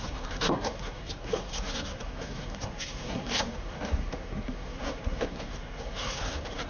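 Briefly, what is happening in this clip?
Foam-core, wood-surfaced model airplane stabilizer being pushed along its support tubes, rubbing and scraping, with a few sharp knocks.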